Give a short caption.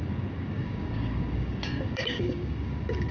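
Flair bartending tin and bottle clinking now and then as they are tossed and caught: a handful of sharp metallic clinks that ring briefly.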